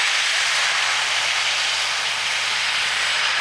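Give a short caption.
John Deere tractor working under load pulling a field cultivator: a steady low engine hum under a broad, even rush of noise.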